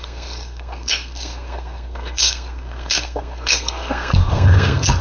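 Raw star fruit slices being bitten and chewed: a few sharp, crisp bites, then denser juicy chewing from about two-thirds of the way in.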